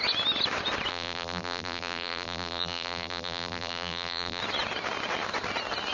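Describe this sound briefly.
Common kestrel chicks calling at the nest during a feeding: many short, high chirping calls that overlap throughout, over a steady hiss.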